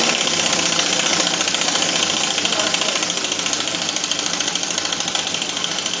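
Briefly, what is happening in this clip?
Pneumatic impact wrench hammering steadily, driving the bolts of the bolted rim ring on a large low-pressure off-road tyre. A fast, even rattle that starts a moment in and runs without a break.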